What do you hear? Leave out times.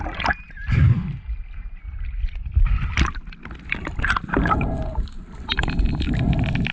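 Underwater water noise: gurgling and sloshing around a diver's camera.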